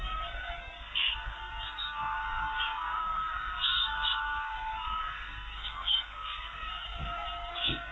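Electric dog grooming clippers running with a steady buzz as they trim a Spanish water dog's curly coat.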